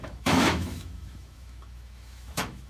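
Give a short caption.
Scattered knocks and clunks from work on a drag car.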